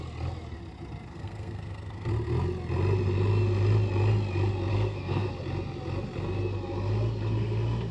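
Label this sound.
backhoe loader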